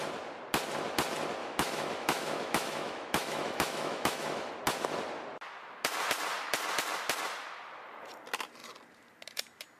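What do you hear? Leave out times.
AR-15 rifle with a lightweight bolt carrier group, firing 68-grain rounds. A few handling clicks come first.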